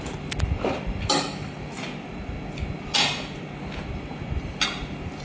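Metal fork clinking against a ceramic dinner plate: a handful of short, sharp clinks, the loudest about a second in and again about three seconds in.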